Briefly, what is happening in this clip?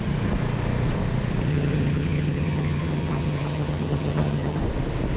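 KTM Duke motorcycle engine running steadily at cruising speed, heard from the rider's seat, with heavy wind noise buffeting the microphone.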